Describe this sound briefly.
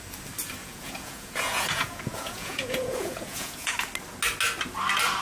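Flat steel kebab skewers clinking and scraping against a metal tray as they are pushed through whole raw chickens: a run of irregular sharp clicks and knocks with short pauses between.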